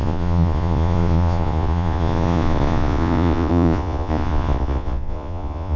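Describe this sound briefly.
Royal Enfield Himalayan motorcycle running while being ridden: a loud, steady low rumble of engine and wind noise that carries on without a break.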